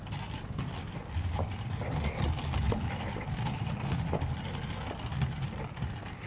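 Kick scooter's small wheels rolling over a hard floor: a low rumble with fast, irregular clicking and rattling, easing off near the end.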